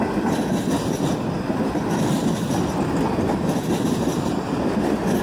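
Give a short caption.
Steel wheels of a long train of railroad tank cars rolling past on the rails.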